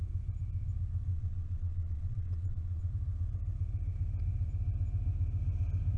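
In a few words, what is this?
freight train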